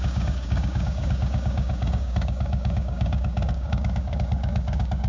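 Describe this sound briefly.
Harley-Davidson V-twin engine idling steadily, with a rapid low pulsing throughout.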